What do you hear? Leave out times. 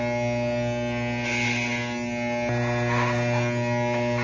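Corded electric hair clippers: a few handling clicks.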